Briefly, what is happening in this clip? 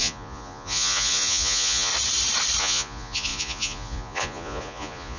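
Aerosol can of EGR valve cleaner spraying into a diesel EGR cooler in two long hisses.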